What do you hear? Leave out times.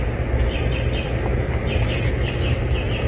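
Night insects such as crickets chirping.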